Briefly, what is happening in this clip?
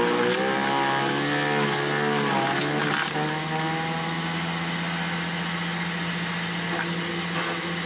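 Sterwins 2500 W electric garden shredder starting up, its motor whine rising quickly to full speed.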